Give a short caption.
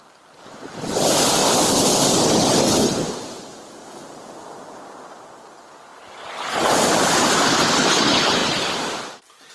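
Sea waves breaking on a pebble beach.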